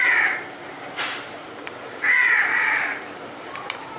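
A crow cawing in harsh, downward-bending calls: one at the start, a faint one about a second in, and a longer, drawn-out caw past two seconds. A single sharp click comes near the end.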